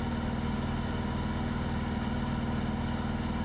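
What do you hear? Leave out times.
Corvair air-cooled flat-six engine and propeller of a Pietenpol Air Camper running steadily in level flight, an even drone with no change in pitch or power.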